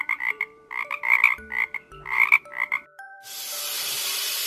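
Frog croaking: quick clusters of short ribbit croaks for about three seconds. Then a snake's hiss starts, steady and unbroken.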